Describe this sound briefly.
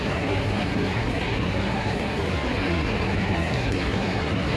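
Steady wash of wind and surf, heaviest in the low end.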